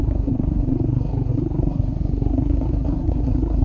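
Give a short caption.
ATV engine running steadily as the quad is ridden.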